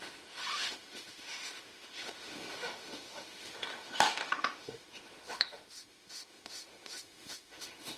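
Tools being handled at a whetstone sharpening bench. A steel blade is rubbed with a cloth, followed by scattered light clicks and knocks of metal and wood being picked up and set down. One sharper clink rings briefly about four seconds in.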